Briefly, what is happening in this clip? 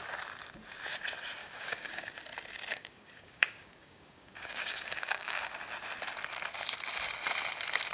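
Rubber balloon being squeezed and cut open with scissors over a glass bowl of foam beads and glitter: crinkling and crackling.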